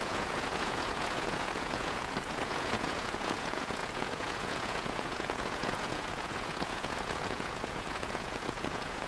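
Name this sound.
rain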